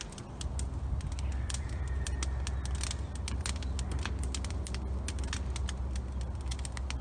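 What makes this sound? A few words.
bonfire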